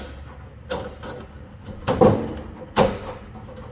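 Metal parts of a grill sear frame knocking and clanking as the heat wave panels and the frame's side bar are pushed and slid into place: about five knocks, roughly one a second, each with a short metallic ring. The loudest comes about two seconds in.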